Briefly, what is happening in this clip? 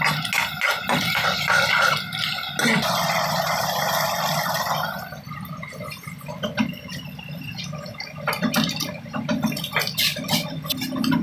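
Steel ladle scraping and clinking against a large metal kadhai as sliced onions and tomatoes are stirred in hot oil: irregular clicks and scrapes.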